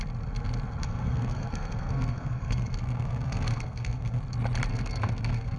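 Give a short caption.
Steady wind rumbling over a bicycle-mounted action camera's microphone as the bike moves at race speed.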